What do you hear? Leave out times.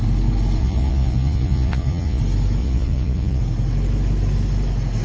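A 383-cubic-inch V8 in a 1986 Chevrolet C-10 idling steadily with a low, even rumble.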